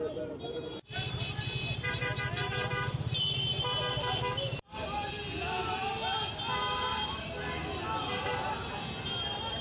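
A crowd of men shouting and cheering over several vehicle horns honking in steady tones, with the sound cutting off abruptly twice.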